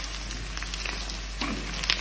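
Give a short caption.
Battered chicken pieces deep-frying in hot oil in a metal kadai, a steady sizzle. A metal slotted spoon repeatedly scrapes and clinks against the pan as the pieces are turned and lifted out.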